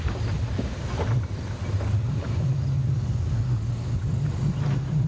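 Truck engine running as it drives over a rutted dirt track, its pitch climbing near the end as it speeds up, with a few knocks and rattles from the bumps.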